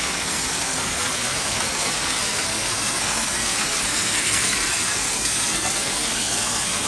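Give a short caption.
Water pouring over a small stone-built waterfall and splashing into a pool: a steady, even rush of falling water.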